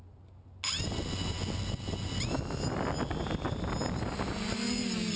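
FPV quadcopter's electric motors and propellers spin up suddenly about a second in, to a loud whirring with a whine that rises slowly as it lifts off, heard through the camera on the craft. Near the end a steady low hum with overtones sets in.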